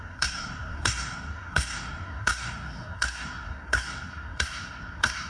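A hammer striking the back of an axe head wedged in a round of crabapple firewood to drive it through: nine evenly spaced sharp metallic blows, about one and a half a second, each with a short ring.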